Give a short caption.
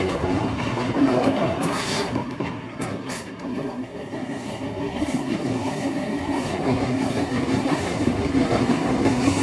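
A train running along the track: a steady rumble with wheel clicks over the rail joints.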